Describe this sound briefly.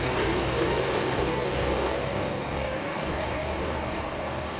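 Antique car engine running at a steady idle.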